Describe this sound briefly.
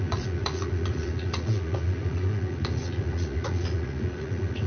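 Battered tempeh slices frying in hot oil in a wok: a steady sizzle with scattered sharp crackles and pops, over a low steady hum.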